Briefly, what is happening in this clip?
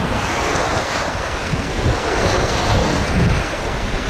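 Choppy river water splashing and lapping over shallow rocks around a grounded boat, with strong wind buffeting the microphone.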